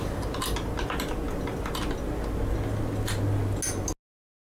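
Light, scattered clicks and taps of a hex driver working small screws out of a Traxxas Slash's plastic chassis, a few separate ticks with gaps between them; the sound cuts off suddenly near the end.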